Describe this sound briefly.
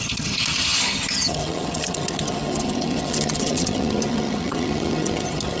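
Blue painter's tape being peeled off the glass and trim of a freshly painted door, crackling and tearing in short bursts as it comes away.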